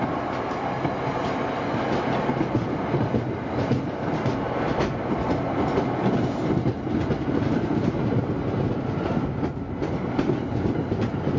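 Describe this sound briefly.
MBTA commuter train coaches rolling past close by as the train pulls out, wheels clicking over the rail joints.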